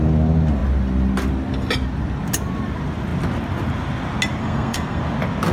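Sharp metal clinks, about six of them, of ladles and wire noodle-strainer baskets knocking against a stainless steel soup pot, over steady street traffic noise. A motor vehicle engine hums low and steady for the first second or so.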